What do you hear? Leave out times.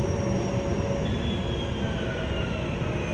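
Twin General Electric TF34 turbofan engines of A-10 Thunderbolt II attack jets taxiing: a steady jet whine over a low rumble.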